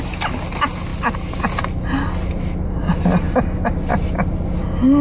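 Steady low hum inside a parked car's cabin, with scattered small clicks and rustles of someone shifting about, and a brief voice sound near the end.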